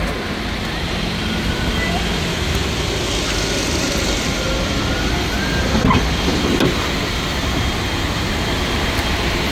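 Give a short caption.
A steady low street hum.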